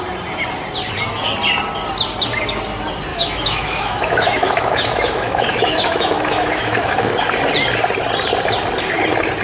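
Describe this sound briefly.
Birds chirping and twittering throughout.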